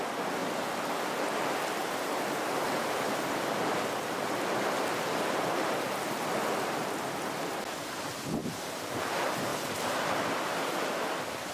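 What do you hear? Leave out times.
Heavy thunderstorm downpour: rain hissing steadily on trees, lawn and an awning.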